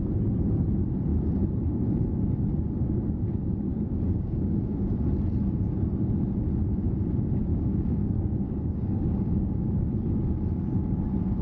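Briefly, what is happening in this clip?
Boeing 787-9 cabin noise from a window seat as the airliner rolls on the ground: a steady, dense low rumble of engines and airframe.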